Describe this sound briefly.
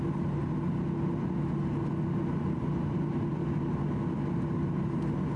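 Boeing 737-800's CFM56 jet engines at idle during pushback, heard inside the cabin as a steady hum with a low drone and a few fixed tones.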